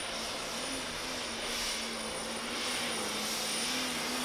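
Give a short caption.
Super stock diesel pulling tractor, an International, running at full throttle under load as it pulls the sled.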